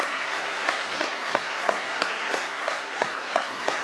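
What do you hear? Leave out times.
Audience applause that swells after a brief lull.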